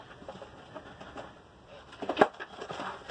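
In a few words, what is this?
pistol handling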